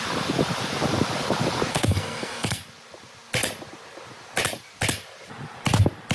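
Pneumatic nail gun firing about seven sharp shots at uneven intervals, starting about one and a half seconds in, as it drives nails through small wooden blocks into a cabinet top. Light knocks of the blocks being handled come before the first shot.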